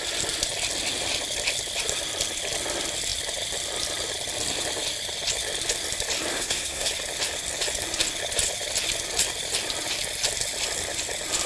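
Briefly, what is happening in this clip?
Tap water running steadily from an outdoor spigot and splashing over gloved hands and a wheel bearing, rinsing the degreaser out of the bearing.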